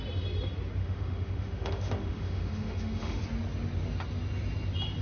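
Outdoor street ambience: a steady low rumble, with a few faint clicks around the middle.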